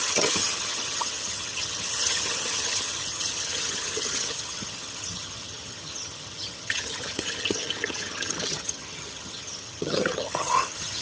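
Steady hiss of steam from a pot of pulao cooking over an open fire, with a few sharp clicks. Near the end, stirring and scraping in the pot begins.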